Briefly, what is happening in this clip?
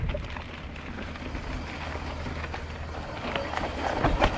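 Mountain bike rolling down a dirt singletrack: tyres crunching over stones and the bike rattling, with wind rumbling on the microphone.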